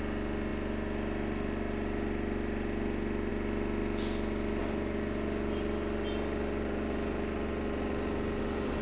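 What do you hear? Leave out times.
Tram heard from inside the passenger car while moving.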